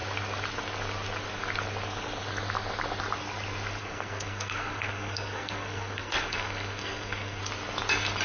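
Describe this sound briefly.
Cutlets deep-frying in hot oil in a kadhai.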